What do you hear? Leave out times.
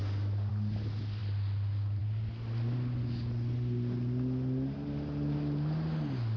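Jet ski engine running at speed.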